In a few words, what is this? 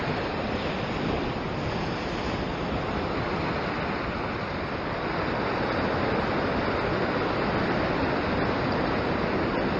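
ocean waves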